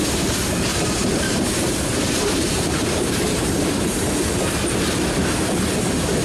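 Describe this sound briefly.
Covered hopper cars of a sand train rolling steadily past close by: a continuous rumble of steel wheels on rail with clickety-clack over the rail joints and a few brief, faint wheel squeals.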